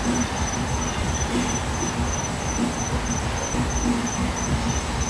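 Cricket chirping at night in a steady run of evenly spaced high chirps, over a low rumble.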